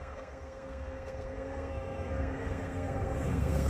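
Fat Truck amphibious all-terrain vehicles driving on snow: a steady low engine rumble with a held hum, growing louder as one comes up close.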